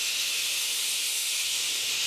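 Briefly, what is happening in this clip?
Echidna HS hydraulic diamond saw's large water-cooled blade cutting through a concrete barrier: a loud, steady grinding noise.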